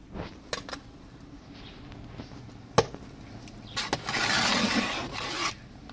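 A few sharp knocks, then a rough scraping about two seconds long starting about three and a half seconds in, and again near the end.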